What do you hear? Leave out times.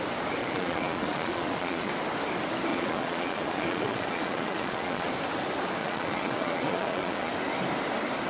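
Steady rush of flowing water.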